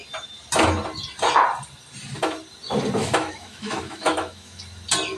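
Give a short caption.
Steel kitchen utensils clattering: a slotted strainer, tongs and steel plates knocking and clinking against each other and the wok.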